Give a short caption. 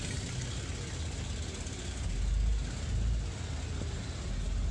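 Wind buffeting the microphone in uneven low gusts, over a steady outdoor noise.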